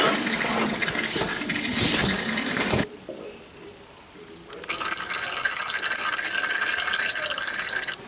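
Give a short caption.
Clicks and knocks of a wrench on the oil-pan drain plug.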